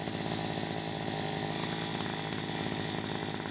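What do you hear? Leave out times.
Firman FFP15 floating pump's air-cooled two-stroke engine running steadily at a high, buzzing speed.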